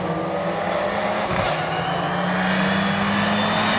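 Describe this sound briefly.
Rally car engine pulling hard under acceleration, its note climbing slowly.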